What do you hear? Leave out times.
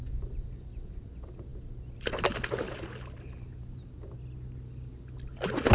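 A hooked bowfin thrashing and splashing at the water's surface beside a kayak.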